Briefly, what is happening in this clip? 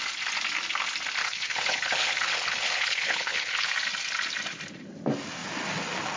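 Breaded chicken breasts shallow-frying in avocado oil, a steady sizzle with dense crackling.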